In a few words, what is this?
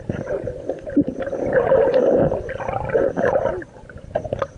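underwater water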